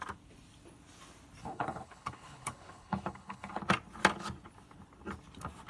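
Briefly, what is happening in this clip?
Irregular clicks, knocks and rattles of hands handling a tankless water heater's plastic casing and innards, with metal hand tools and brass fittings set down on a wooden desk.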